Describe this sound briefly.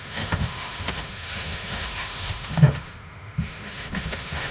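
Plastic wrapping rustling and crinkling as it is handled, with bunches of clicks and knocks from plastic containers and a bottle handled on a wooden table.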